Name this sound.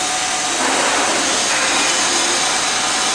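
hiss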